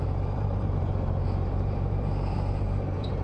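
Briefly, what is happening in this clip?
Honda Gold Wing motorcycle engine running at low speed.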